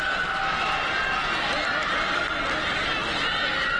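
Football stadium field sound: a steady hubbub of many distant voices and shouts from the crowd and the pitch after a goal.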